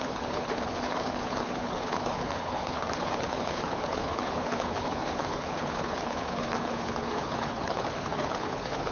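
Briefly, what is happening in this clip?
Airbus A320 taxiing at idle thrust, its jet engines heard as a steady, distant noise mixed with rain.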